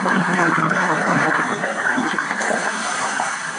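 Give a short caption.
Scuba regulator breathing recorded underwater.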